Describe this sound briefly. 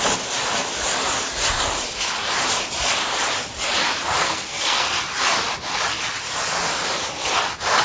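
A hand foam rasp, a board with a very coarse grit face and a handle, scraping back and forth over styrofoam (expanded polystyrene) insulation board in repeated strokes. It is shaving down the high spots and joints of the foam to a smooth, level surface.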